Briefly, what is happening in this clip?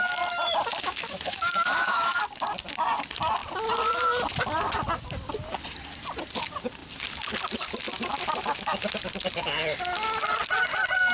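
A flock of mixed-breed chickens clucking steadily.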